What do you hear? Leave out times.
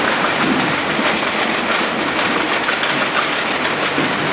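Kiwifruit packing line machinery running: a loud, steady clatter of conveyors and rollers, dense with rapid small clicks.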